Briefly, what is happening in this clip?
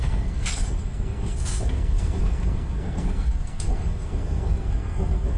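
Steady low rumble of a train running along the track, heard from inside the carriage, with occasional sharp clicks and knocks.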